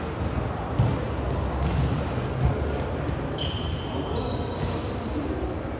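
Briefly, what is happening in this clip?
Scattered thuds of a ball bouncing on an indoor court floor.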